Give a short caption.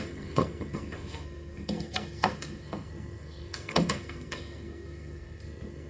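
Light, irregular clicks and taps as a component and soldering iron are handled against a circuit board.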